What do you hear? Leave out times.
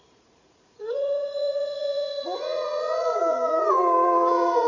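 Pack of wolves howling together, several voices overlapping and gliding down in pitch.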